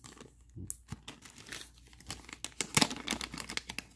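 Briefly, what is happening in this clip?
Clear plastic bags crinkling and rustling as they are handled and opened, in irregular spurts with short pauses between.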